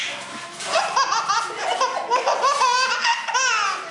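A baby laughing, a run of high-pitched laughs one after another from about a second in.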